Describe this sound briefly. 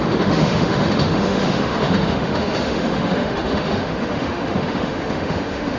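Puffing Billy narrow-gauge steam train rumbling and clattering across a wooden trestle bridge, the sound fading steadily as the train draws away.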